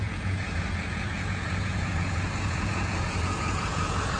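A vehicle engine idling steadily: a constant low hum with a noisy background.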